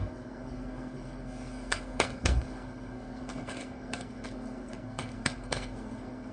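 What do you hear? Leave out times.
Tarot cards being handled: a string of irregular light clicks and taps.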